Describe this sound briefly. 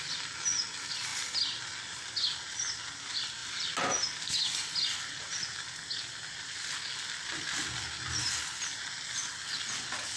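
Diced tomatoes frying in a stainless steel pan, a quiet steady sizzle with frequent small crackles and pops.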